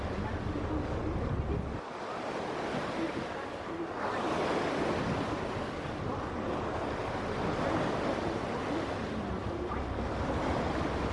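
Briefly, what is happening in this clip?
Wind buffeting the microphone over the steady rush of river water past a moving Mersey ferry.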